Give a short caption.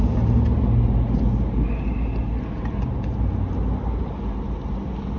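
Steady low engine hum heard from inside a car's cabin.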